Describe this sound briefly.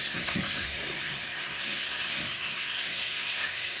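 Food frying in a smoking-hot pan on a gas stove.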